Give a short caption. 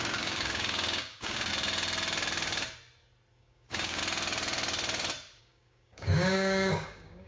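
Pneumatic impact wrench on a truck's front wheel hub.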